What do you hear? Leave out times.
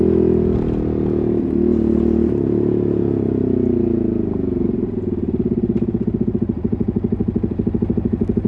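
Yamaha MT15's single-cylinder engine through an SC Project full-system exhaust, ridden in city traffic. The exhaust note rises and falls several times as the rider opens and closes the throttle, with a fast pulsing putter at low revs.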